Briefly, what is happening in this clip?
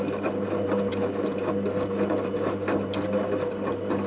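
Hoover Optima OPH714D washing machine's drum motor turning a wet load of towels, a steady hum with the irregular knocking and sloshing of the tumbling laundry.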